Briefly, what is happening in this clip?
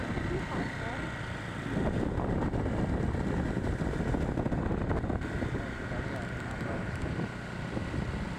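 Motorcycle engine running with wind and road noise, heard from the motorcycle as it rides along.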